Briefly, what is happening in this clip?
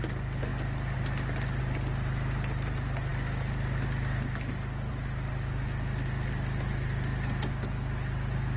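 Roto Sieve rotary drum screen running: a steady low drive hum with a constant crackle and scattered small ticks as wet abattoir screenings tumble along the turning drum's spiral flights.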